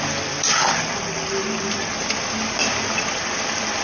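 Spatula stirring and scraping small fish curry in a pan, with a clear scrape just under a second in and a shorter one near three seconds, over a faint sizzle.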